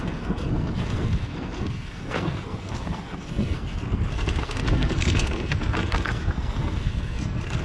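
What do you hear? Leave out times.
Wind buffeting the microphone in a low, steady rumble as a mountain bike rides a trail, with scattered knocks and rattles from the bike over rough ground.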